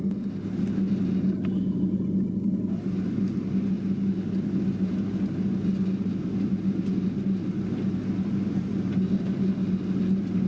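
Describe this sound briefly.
Steady low drone of a vehicle heard from inside it, with a constant hum underneath.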